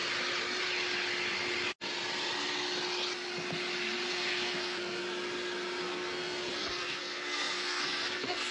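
Vacuum cleaner running steadily with a constant hum, its hose nozzle sucking dirt from a car's carpet and interior trim. The sound breaks off for an instant about one and a half seconds in.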